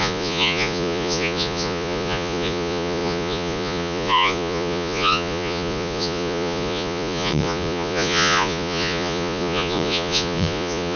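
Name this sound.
kitten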